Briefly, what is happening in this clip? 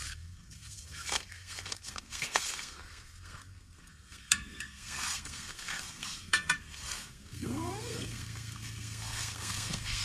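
Metal camp cookware and a portable gas stove being handled and fitted together.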